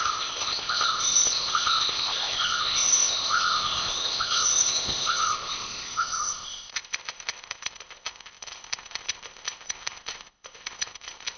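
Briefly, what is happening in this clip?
Forest ambience with birds calling over a regular repeated chirp.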